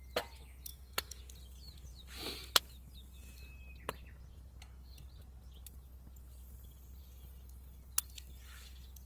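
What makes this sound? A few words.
wood fire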